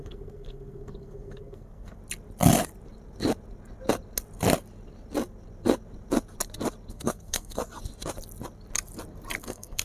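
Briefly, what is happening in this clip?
A person eating river snail curry close to the microphone: chewing and biting, with many short sharp clicks and smacks.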